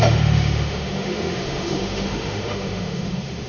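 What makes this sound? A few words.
frying oil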